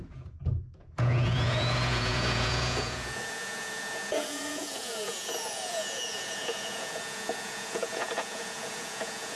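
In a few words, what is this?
miter saw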